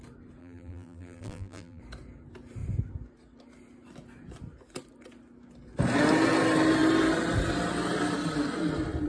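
Electric paper shredder switching on about five and a half seconds in and running for about three and a half seconds as it shreds a bus pass, then stopping. Before it come only a few faint handling clicks.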